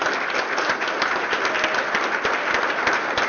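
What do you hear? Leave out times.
A room of journalists applauding, many hands clapping steadily.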